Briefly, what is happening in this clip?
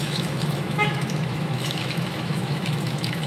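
Boiled potato chunks frying in hot oil in a pan.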